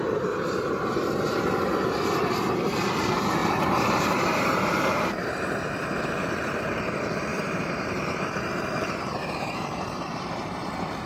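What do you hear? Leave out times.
Hand-held LPG gas burner (blowtorch) running with a steady flame noise as it singes the hair off a beef trotter, the level shifting a few times.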